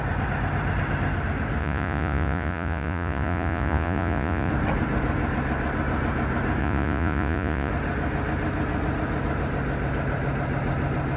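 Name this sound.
diesel locomotive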